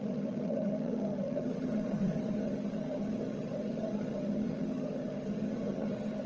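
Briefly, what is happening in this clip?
Steady machine hum with a constant low tone, typical of medical equipment running beside a NICU incubator.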